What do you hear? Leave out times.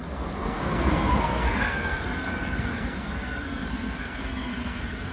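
ÖBB electric locomotive and CityShuttle double-deck coaches passing close along the platform track.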